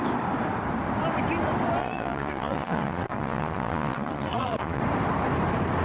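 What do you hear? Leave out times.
Loud, steady street noise, a traffic-like rumble and hiss, with faint voices in it.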